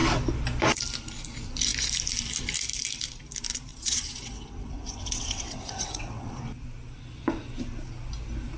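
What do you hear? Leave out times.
Kitchen knife cutting on a cutting board: scattered sharp knocks of the blade on the board.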